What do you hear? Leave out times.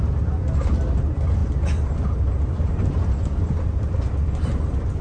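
Mercedes-Benz OH 1521 bus under way: a steady, loud, low engine drone and road rumble, with a few faint rattles.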